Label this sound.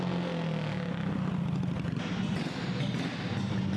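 minibike engine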